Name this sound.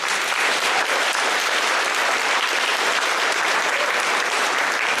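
audience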